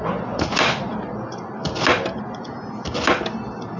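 A knife slicing through a peeled patola (ridged luffa gourd) and striking the cutting board: three sharp knocks about one and a quarter seconds apart.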